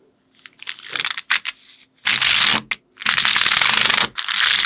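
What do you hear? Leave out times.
Magnetic balls clicking sharply as they snap together, in single clicks and quick runs, with softer rolling and scraping sounds between them.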